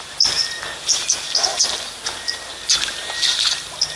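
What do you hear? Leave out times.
Bush ambience: a faint, steady insect trill, with several short, sharp high chirps scattered through it.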